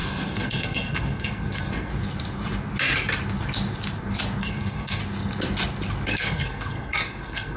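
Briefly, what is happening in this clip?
Close-up eating sounds: chewing, lip smacks and mouth clicks of someone eating with her hands, scattered irregularly.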